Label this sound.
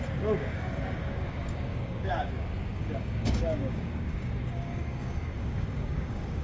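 vehicle engine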